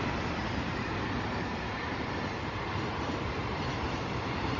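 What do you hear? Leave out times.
Long container freight train passing at speed. Its wagons' wheels run over the rails in a loud, steady rush broken by many short clacks.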